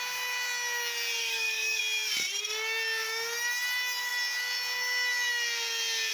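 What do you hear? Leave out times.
Handheld router running at full speed, its bit cutting dovetails in wood as it is guided along a dovetail jig template. A high, steady motor whine whose pitch sags and recovers as the bit bites into the wood.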